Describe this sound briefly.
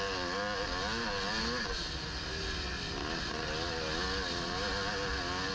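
A 1974 Maico 440's two-stroke single-cylinder engine under racing load, its pitch climbing and falling again and again as the throttle is opened and closed through the gears.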